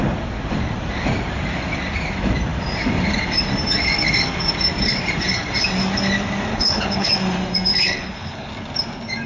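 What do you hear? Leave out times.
PKP SM48 (Soviet-built TEM2) diesel shunting locomotive running light.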